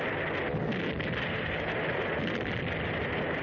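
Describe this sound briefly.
Steady drone of aircraft piston engines, blended with a loud rushing noise like airflow, as heard from a bomber in flight.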